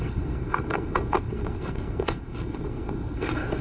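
Sharp clicks of hard plastic as a small camping stove is packed into its orange plastic case. There are several quick clicks, then the loudest single click a little past halfway.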